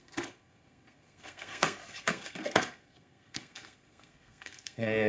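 Light rustling of small plastic accessory bags and scattered clicks of small plastic camera mounts being handled. A man's drawn-out voice starts near the end.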